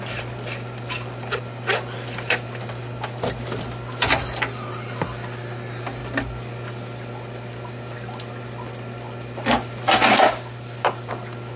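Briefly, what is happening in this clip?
Scattered light clicks, ticks and scrapes of hand-tool work at the base of a hot tub pump, over a steady low hum.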